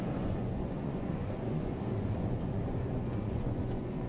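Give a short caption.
John Deere 7530 tractor's six-cylinder diesel engine running steadily under load, heard from inside the cab while it pushes snow with a front plow. A few faint steady whines sit above the rumble.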